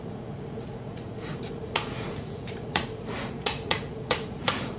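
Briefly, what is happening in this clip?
Metal spoon knocking and scraping against a plastic mixing bowl while stirring meat and sliced vegetables in marinade.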